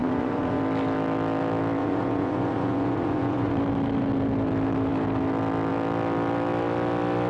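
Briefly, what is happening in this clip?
Ducati 1199 Panigale S's Superquadro L-twin engine under way at highway speed.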